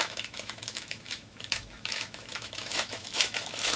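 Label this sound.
card pack wrapper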